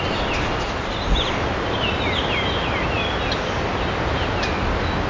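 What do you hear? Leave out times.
A flock of Japanese grosbeaks calling: many short, overlapping chirps throughout, over a steady background hiss.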